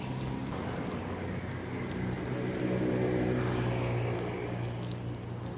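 An engine running with a steady low hum, growing louder toward the middle and easing off near the end.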